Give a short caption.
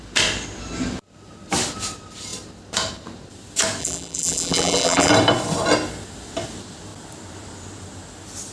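Kitchen handling sounds: scattered clinks and knocks of steel utensils and cookware.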